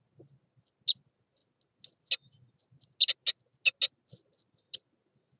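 Irregular short, sharp clicks and taps, some in quick pairs, from an adult blue tit moving over the nest of newly hatched chicks inside a wooden nest box, with faint rustling of the nest material in between.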